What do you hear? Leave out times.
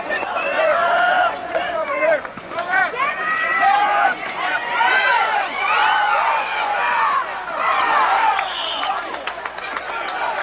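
Indistinct voices of spectators talking and calling out, several at once, with no clear words.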